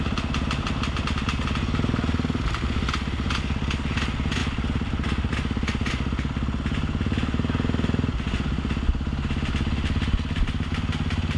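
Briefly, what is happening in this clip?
Motorcycle engine running steadily throughout.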